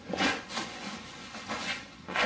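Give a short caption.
Layers of clear plastic wrap being cut with a box cutter and pulled off a cardboard box: irregular crinkling and rustling.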